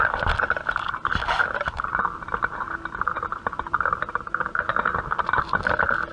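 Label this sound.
splash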